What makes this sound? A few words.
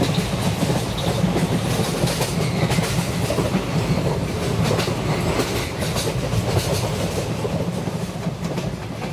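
train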